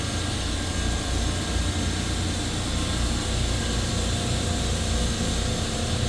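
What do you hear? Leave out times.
Steady, loud machinery drone with a deep rumble and a few faint steady tones: supermarket refrigeration compressor racks and their equipment running in the machine room.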